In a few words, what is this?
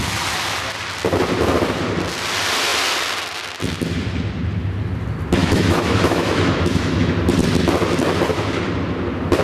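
fireworks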